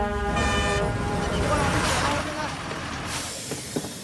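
Bus horn tooting briefly near the start, followed by a loud hiss of air brakes that swells and fades over about two seconds.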